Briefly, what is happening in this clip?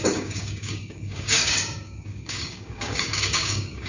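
Irregular metallic clinking and clattering, many small knocks in quick clusters, over a steady low hum.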